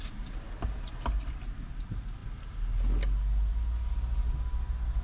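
Honda Pilot's V6 engine and tyres heard from inside the cabin as the car pulls away from a standstill. The low rumble grows louder about two and a half seconds in, and there are a few small clicks and knocks in the first half.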